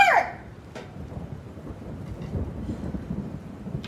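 A woman's short, high, drawn-out exclamation at the very start, then a faint low rumbling noise for the rest.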